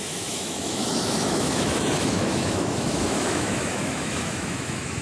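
Surf foaming and washing over the rocks at low tide, one wave surging up to its loudest about one and a half seconds in and then easing off. Wind buffets the microphone throughout.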